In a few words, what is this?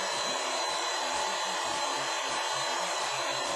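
paint sprayer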